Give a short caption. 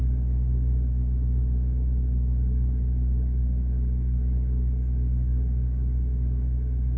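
Steady, loud drone of a turboprop airliner's engines and propellers heard inside the passenger cabin in cruise, a deep even hum that does not change.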